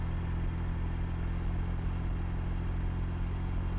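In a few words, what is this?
motorcycle engine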